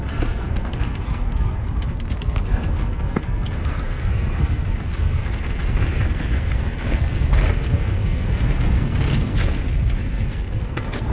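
Mountain bike being ridden over a rough dirt trail, heard from a camera on the rider: a steady low rumble of wind buffeting and tyre noise, with frequent sharp rattles and clicks from the bike.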